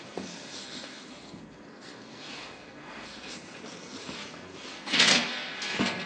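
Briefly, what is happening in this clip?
Scattered knocks and footsteps on a walkway of metal railings and wooden boards.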